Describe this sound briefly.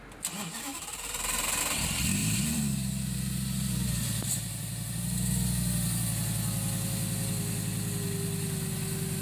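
Lamborghini Gallardo's V10 engine starting.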